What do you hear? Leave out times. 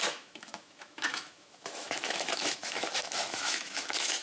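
Sheets of photographic paper and dark wrapping paper being handled, rustling and crinkling in irregular bursts with a few short pauses.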